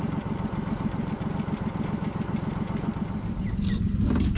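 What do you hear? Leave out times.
A small runabout boat's outboard motor running steadily at low revs.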